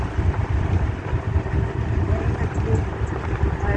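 Steady low rumble of road and engine noise inside a moving vehicle, with a faint even hum underneath.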